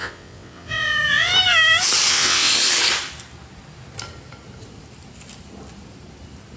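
A rubber balloon letting out its air: a wavering squeal through the stretched neck for about a second, then a loud rush of escaping air that cuts off after about another second. Faint small clicks of handling follow.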